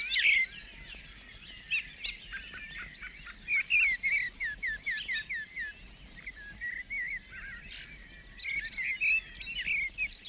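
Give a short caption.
Recorded birdsong from a bird-sound record: birds singing and calling, with chirps, whistles and fast trills overlapping one another without a break.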